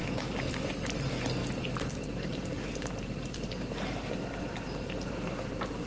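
Thick peanut sauce stirred with a spatula in a pan as it simmers: soft wet squelching with scattered light clicks of the spatula against the pan.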